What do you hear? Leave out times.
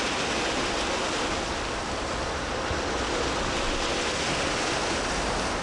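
Sea waves washing in, with some wind, the noise swelling and easing.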